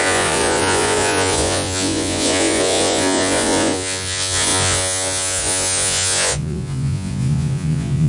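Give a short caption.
Water from a garden hose spraying and splattering onto plastic car floor mats, the spray rising and falling in strength.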